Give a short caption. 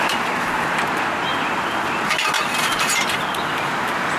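Scattered clunks and clicks as a GMC Safari van's rear doors are opened and a rolling cart in the back is handled, over a steady hiss of street noise. The knocks come singly and in quick clusters.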